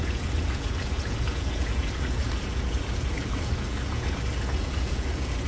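Steady rushing noise with a heavy low rumble, and a light knock near the end.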